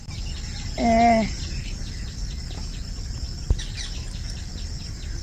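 Insects chirring steadily, with a faint rhythmic ticking pulse of about four a second. About half a second in comes a short muffled hummed vocal sound from the boy, fingers in his mouth, and a single sharp click near the middle.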